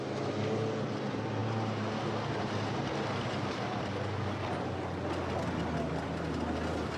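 Pickup truck's engine running steadily as it drives past close by, with road and tyre noise; the low engine hum drops away near the end.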